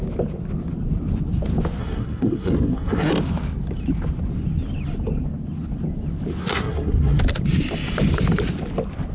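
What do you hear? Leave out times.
A summer flounder (fluke) being reeled in and landed into a plastic kayak.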